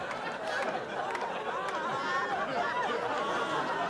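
Many voices talking over one another at once: crowd chatter with no single clear speaker.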